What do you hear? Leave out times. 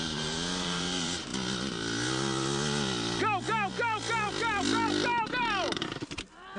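Dirt bike engines running steadily.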